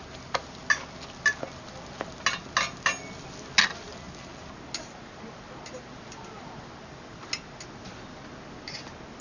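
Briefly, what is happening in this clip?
Hotteok sizzling on a flat steel griddle, with frequent sharp, irregular clicks of metal tongs tapping and scraping the griddle as the pancakes are turned and moved.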